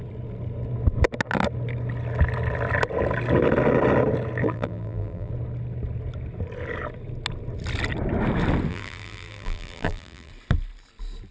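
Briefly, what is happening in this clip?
Water churning and sloshing in a fishing boat's seawater crab holding tank, heard muffled through a submerged camera housing.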